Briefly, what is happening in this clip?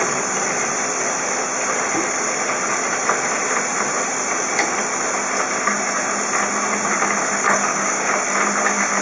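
Bathroom tap running steadily into a plastic tub of soapy water in a sink.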